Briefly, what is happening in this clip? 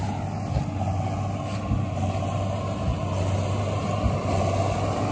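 Heavy diesel farm machinery running steadily under load during harvest, with a low engine hum.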